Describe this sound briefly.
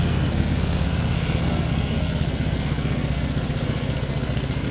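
Motorcycle engines running on the move, heard from a camera mounted on the riding vehicle with wind noise.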